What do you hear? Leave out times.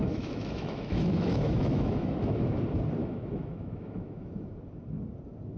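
Thunder.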